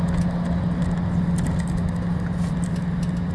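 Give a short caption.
Inside a motorway coach at speed: a steady engine drone with a constant low hum, over road rumble from the tyres.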